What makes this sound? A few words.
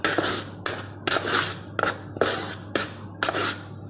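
hand mixing dough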